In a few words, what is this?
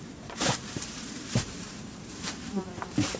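mulch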